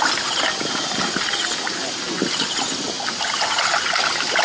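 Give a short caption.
Hands sloshing and splashing through shallow muddy water while groping for fish, in short bursts.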